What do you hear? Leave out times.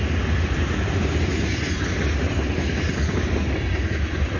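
Railroad tank cars of a freight oil train rolling past, a loud, steady rumble with repeated clicks of the wheels on the rails.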